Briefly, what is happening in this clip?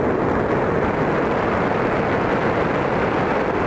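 RC model plane's motor and propeller running steadily through the flight, picked up by the camera on board, with wind rushing over the microphone.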